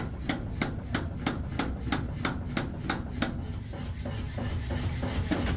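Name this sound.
power hammer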